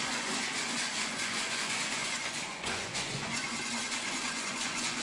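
Chain link fencing machine running, its spinning flat blade twisting steel wire into a spiral, with a steady fast metallic clatter.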